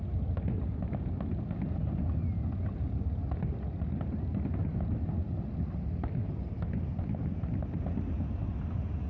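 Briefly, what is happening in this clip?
Fireworks display going off continuously: many rapid, overlapping bangs and crackles over a steady low rumble.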